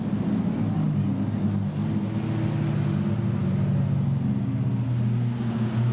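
Ferrari 458 V8 and Lamborghini Aventador V12 engines running at low revs as the cars roll slowly past, a steady low engine note.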